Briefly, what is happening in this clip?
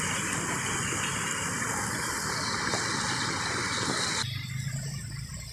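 Muddy floodwater rushing over rocks in an overflowing ditch: a steady, loud rush of water.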